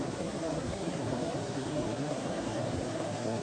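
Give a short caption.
A creek in flood.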